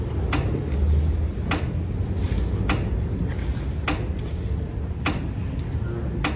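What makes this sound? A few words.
ticking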